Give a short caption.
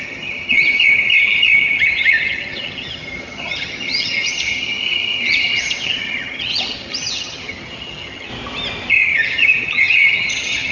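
Birds chirping.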